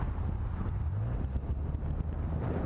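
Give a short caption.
Wind rushing over the microphone of a camera mounted on a moving car, over the low rumble of the car's engine and tyres on the road.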